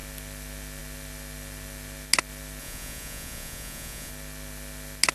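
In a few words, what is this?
computer mouse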